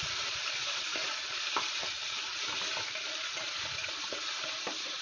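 Sliced onions and curry leaves sizzling in hot oil in a metal pot, stirred with a spatula that clicks and scrapes against the pot; a sharper tap near the end.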